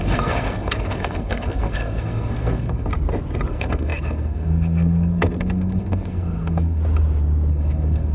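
Hands working wiring connectors and cable looms up under a car dashboard: scattered small plastic clicks and rustling, with one sharper click about five seconds in. A low steady hum runs through the second half.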